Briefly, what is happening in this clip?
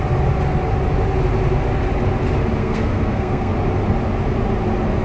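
Steady low rumble of a passenger ship's engines and machinery heard from inside the vessel, with a steady hum over it.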